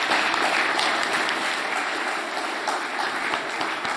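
Audience applauding steadily: many hands clapping together.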